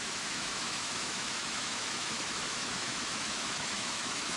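A small waterfall and a rocky mountain stream rushing steadily over boulders.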